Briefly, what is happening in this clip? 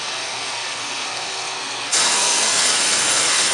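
SCM Minimax SC3 single-phase sliding table saw starting up, its blade running steadily at speed.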